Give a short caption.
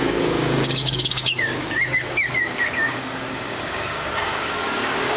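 A small yellow-green caged songbird singing: scattered short chirps and whistled notes, some sliding down in pitch.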